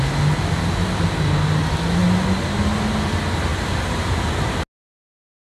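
Loud, steady rushing noise with a low hum that rises slightly in pitch, starting abruptly just after the start and cutting off suddenly about four and a half seconds in.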